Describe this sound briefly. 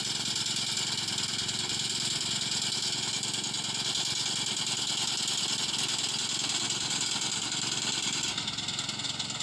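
Kamco KR 120 walk-behind power reaper's 5 hp engine running steadily as the machine cuts standing paddy rice.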